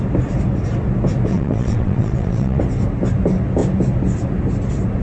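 Dry-erase marker writing on a whiteboard: a run of short, faint, irregular strokes as the letters are drawn, over a steady low hum.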